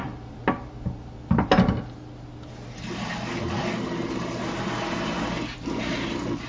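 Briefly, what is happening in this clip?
Chef's knife chopping green onions on a wooden cutting board.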